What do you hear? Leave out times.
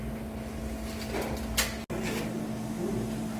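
Fast-food restaurant counter ambience: a steady mechanical hum with a low rumble, broken by a few light clicks and knocks from handling at the till.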